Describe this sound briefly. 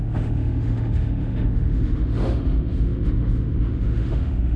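Vehicle engine running steadily: a low rumble with a steady hum over it and a few faint ticks.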